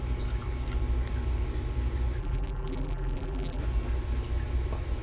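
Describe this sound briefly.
Chewing and eating sounds, with occasional sharp clinks of a metal spoon and fork against a ceramic plate, over a steady low hum.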